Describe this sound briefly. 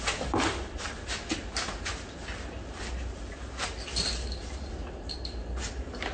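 Scattered clatter, knocks and clicks of metal parts and tyres being handled and moved about.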